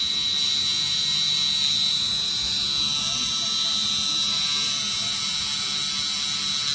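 Permanent-makeup tattoo pen's small motor running steadily with a high whine as the eyebrows are shaded.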